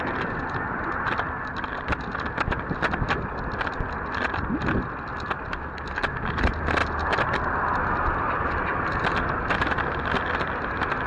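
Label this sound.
wind noise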